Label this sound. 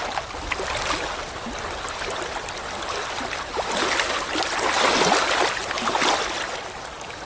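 water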